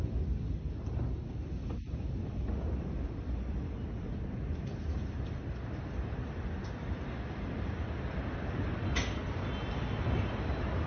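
Steady low rumbling noise, with a few sharp clicks in the second half.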